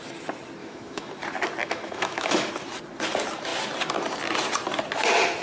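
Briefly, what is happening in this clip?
Paper and packaging being handled by hand: irregular rustles, crinkles and taps of leaflets, cardboard and a clear plastic tray.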